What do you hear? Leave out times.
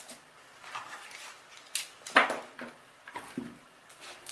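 Hard plastic drone accessories (batteries, charging hub) and a carry bag being picked up and set down on a tabletop: irregular clacks and knocks with light rustling.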